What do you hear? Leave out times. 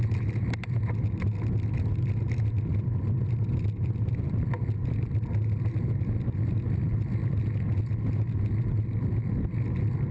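Steady loud rushing and rumbling of wind buffeting the microphone of a camera on a moving mountain bike, with no break through the whole stretch.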